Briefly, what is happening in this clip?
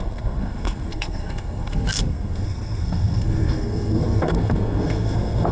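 KORAIL Line 1 electric commuter train.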